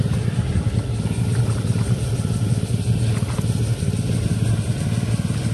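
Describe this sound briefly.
A small engine running steadily somewhere off in the distance, a continuous low drone at constant pitch.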